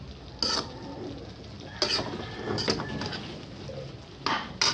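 Kangkong (water spinach) being stirred in a metal pan with a metal spoon, over a steady sizzle from the frying. About five sharp scrapes of the spoon against the pan, two of them close together near the end.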